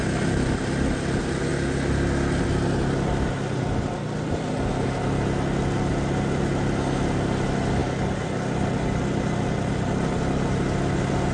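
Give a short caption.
Small ATV engine running under way.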